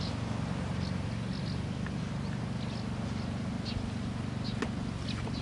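A steady low hum throughout, with light ticks and one sharp click about five seconds in as a plastic laptop is closed and turned over by hand.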